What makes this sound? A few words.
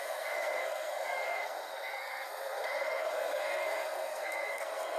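reversing beeper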